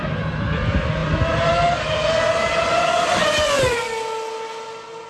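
Ferrari Formula 1 car accelerating up the straight and passing close by at speed. Its engine note climbs in pitch and grows louder as it approaches, drops sharply in pitch as it goes past about three and a half seconds in, then fades away.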